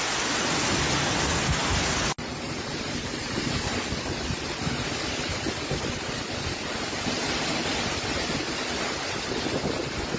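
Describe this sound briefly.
Tropical-cyclone wind and heavy rain, with gusts buffeting the microphone.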